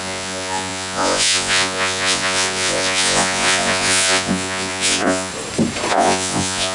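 Young Welsh Springer Spaniel puppies whimpering, with scrabbling claws and knocks on the wooden side of a whelping box as a puppy clambers over it. The scratches and knocks come in a scattered run, the sharpest about five and a half seconds in.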